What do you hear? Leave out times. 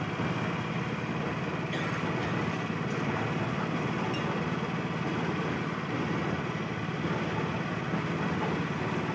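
Sugarcane juicer running steadily, its motor humming as its rollers crush a stalk of sugarcane fed through it.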